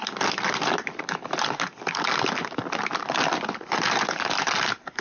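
Plastic makeup jars, compacts and boxes clattering and rustling against each other as a hand rummages through a plastic storage bin. The sound stops abruptly near the end.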